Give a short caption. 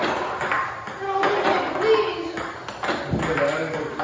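Table tennis rally: a plastic ball clicks off the table and the rubber paddle again and again in a quick, steady rhythm as topspin returns are hit.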